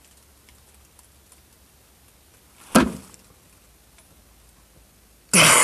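Mostly quiet, then a single hand slap on a wooden bongo drum about two and a half seconds in, its drumhead ringing briefly. Near the end, a short loud rush of noise.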